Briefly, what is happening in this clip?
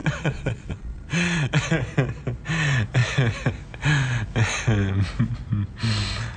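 Men's voices chuckling and laughing, without clear words.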